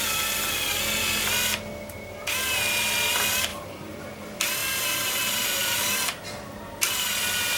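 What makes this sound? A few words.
drill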